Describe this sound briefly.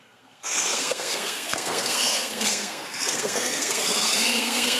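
Radio-controlled monster trucks racing, their electric motors whining up in pitch over a dense noise of voices from onlookers.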